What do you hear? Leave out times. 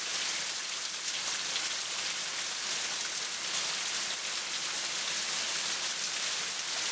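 Torrential rain pouring down on parked cars and a flooded parking lot: a loud, steady hiss of heavy rain with no letup.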